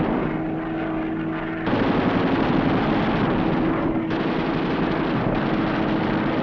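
Fighter plane's engine running at high power, a continuous roar with a steady hum through it. The sound changes abruptly about one and a half seconds in and again about four seconds in.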